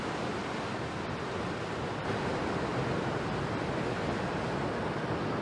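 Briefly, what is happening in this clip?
Steady rushing noise of wind and river water.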